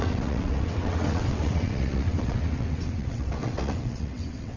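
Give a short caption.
Train wheels running over rail joints.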